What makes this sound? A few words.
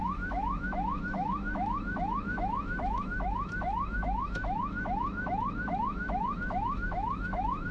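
siren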